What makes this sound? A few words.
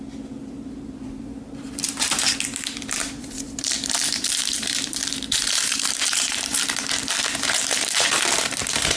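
card pack wrapper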